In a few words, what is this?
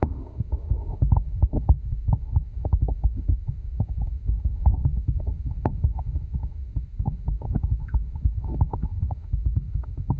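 ear cupping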